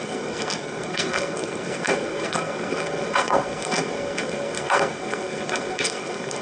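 Blue floam, a glue slime packed with tiny styrofoam beads, being pressed and folded by fingers, giving faint, irregular crackles and clicks spaced about a second apart.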